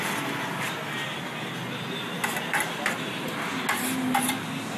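Metal kitchen utensils clinking against a griddle and plates: a run of sharp, short clicks in the second half, over a steady background hiss.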